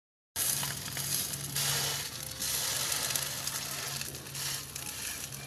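Eggs sizzling as they fry in a steel wok, with a fork scraping and breaking them up in the pan. The sound starts suddenly about half a second in, over a steady low hum.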